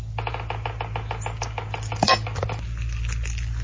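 A spoon clinking quickly against a pot or container, a run of small even clinks about eight a second, with one sharp louder clink partway through.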